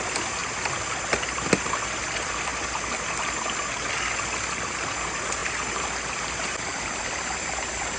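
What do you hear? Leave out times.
Steady running water.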